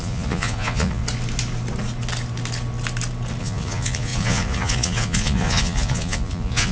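Trading cards being handled at a table: faint, irregular rustling and soft clicks, over a steady low electrical hum.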